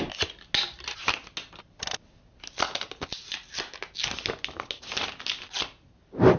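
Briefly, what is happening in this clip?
Unboxing handling of the ROG Phone 7 Ultimate's cardboard packaging and accessories: boxes sliding and rubbing, paper and wrapping rustling and crinkling in irregular bursts, with a few sharp clicks and taps.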